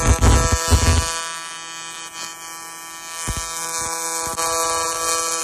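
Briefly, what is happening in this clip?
AC TIG welding arc on aluminum, buzzing steadily at a fixed pitch.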